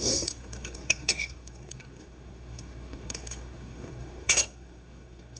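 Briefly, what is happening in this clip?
Eating at the table: a metal spoon clinking and scraping on a plate in scattered sharp clicks, with napa cabbage leaves being torn and chewing.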